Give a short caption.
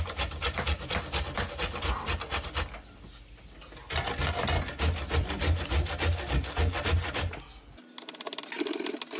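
Dried coconut rasped on a four-sided steel box grater standing in a steel bowl: a run of quick, rhythmic scraping strokes.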